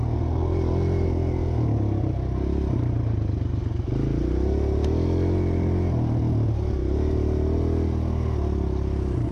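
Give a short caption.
Dirt bike engine running while being ridden, its pitch rising and falling over and over with the throttle and gear changes.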